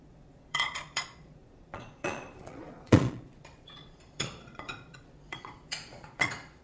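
Dishes and cutlery being handled: a scattered run of sharp clinks and knocks of crockery, with a heavier knock about three seconds in.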